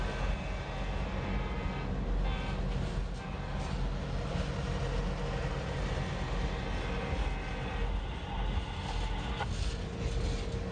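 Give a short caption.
Freight train of refrigerated boxcars rolling past at close range: a steady rumble and clatter of steel wheels on the rail.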